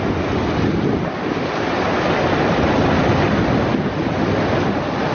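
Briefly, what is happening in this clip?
Icebreaker Kapitan Evdokimov's hull breaking through river ice at close range: a loud, continuous rush of crushed ice and churning water along its side, with wind buffeting the microphone.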